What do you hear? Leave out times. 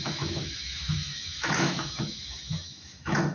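Spanner working a transit bolt on the back panel of a front-load washing machine: a few sharp metallic clicks and knocks over a steady hiss. The bolts are being taken out that lock the drum in place for transport.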